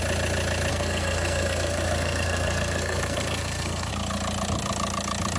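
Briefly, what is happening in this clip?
VW Passat 2.0 TDI Pumpe-Düse (BHW) four-cylinder diesel idling steadily, without the 'shaka shaka' rattle it made before the oil pump conversion.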